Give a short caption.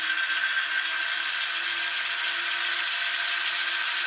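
Diesel locomotive sound from an ESU LokSound V5 Micro decoder in an N scale GE Dash 8-40BW, played through a 9 mm × 16 mm sugar-cube speaker, so the engine sound comes out thin and rattly with no deep bass. It runs steadily while the model moves along the track.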